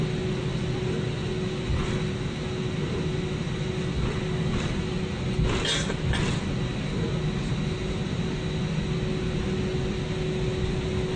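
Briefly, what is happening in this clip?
Steady low rumble and hum inside an Airbus A320-200's passenger cabin.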